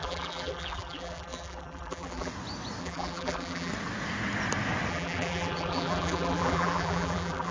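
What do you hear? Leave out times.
Carp splashing at the surface of a canal.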